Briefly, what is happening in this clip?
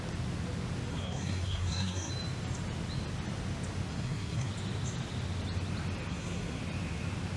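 Backyard ambience.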